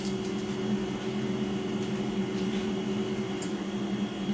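Ganiza air fryer running with a steady low hum from its fan while it bakes. A few faint crunches of fried chicken being bitten and chewed come on top of it.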